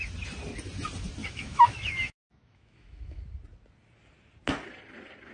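Chickens clucking and giving short, falling chirps, one louder than the rest, over a rustling background, cutting off abruptly about two seconds in. Near the end comes a single sharp knock followed by a faint hiss.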